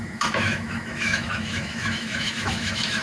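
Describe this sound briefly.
A long-handled spoon stirring milk and rice for rice pudding in a pot, a soft steady scraping.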